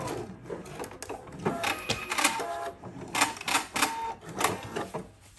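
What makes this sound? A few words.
sewing machine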